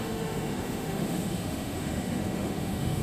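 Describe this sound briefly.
Steady whir of factory machinery running.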